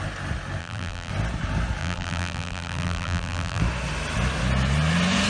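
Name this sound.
vehicle engine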